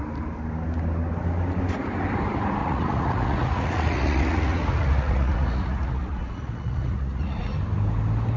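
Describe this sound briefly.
Wind rumbling and buffeting on the camera microphone.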